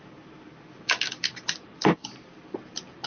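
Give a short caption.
Quick plastic clicks and taps from handling rubber-stamping supplies, a hinged ink pad case and a clear acrylic stamp block.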